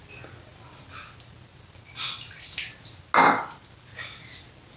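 Hand mixing crumbly chapati dough in a stainless steel bowl: soft scraping and squishing, with a splash of water landing in the bowl a little over three seconds in.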